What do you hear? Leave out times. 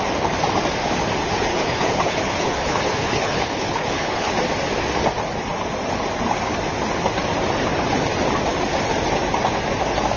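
Hailstorm: hailstones pelting the ground in a steady, dense rattle, a loud hiss with countless small sharp ticks.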